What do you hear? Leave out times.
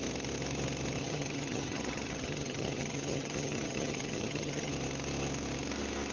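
Firman petrol hedge trimmer's small engine running steadily, driving its long double-sided cutter bar back and forth.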